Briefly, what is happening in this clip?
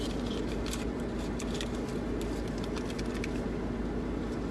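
Steady low hum in a car's cabin, with faint scattered clicks and rustles of small objects being handled.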